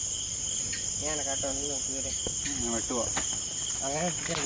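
Crickets trilling steadily in a high, continuous drone, with faint distant voices under it and a single sharp click near the end.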